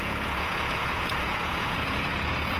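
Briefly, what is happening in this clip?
Steady low rumble of a truck engine idling, under outdoor background noise.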